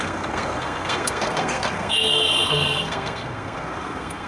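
Steady outdoor background noise, with a short high-pitched beep-like tone about two seconds in that lasts under a second.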